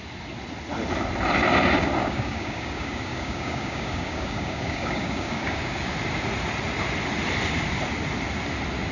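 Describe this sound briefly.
Ocean surf: the steady rush of big waves breaking, with wind buffeting the microphone.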